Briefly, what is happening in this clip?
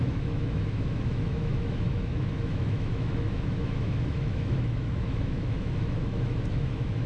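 Combine harvester running steadily while shelling corn: a constant low drone with a steady hum above it.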